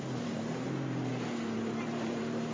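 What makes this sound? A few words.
jet ski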